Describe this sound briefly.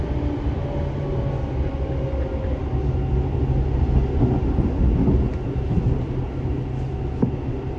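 Onboard running sound of a Seibu 2000-series electric train: a steady low rumble of wheels on rail.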